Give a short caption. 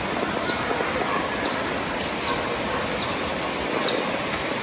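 Tropical forest ambience: a steady high-pitched insect drone.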